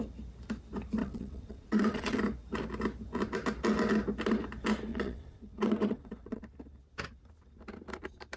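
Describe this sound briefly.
A screwdriver scraping and clicking against the spring clip that holds the filler plug on a 1955 AJS primary chaincase.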